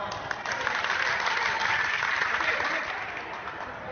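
A group of young players clapping, starting about half a second in, building up and thinning out near the end, with voices mixed in.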